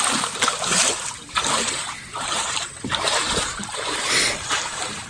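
Shallow water splashing and sloshing in uneven bursts as a person wades through it and lowers a wire keepnet full of fish into the water.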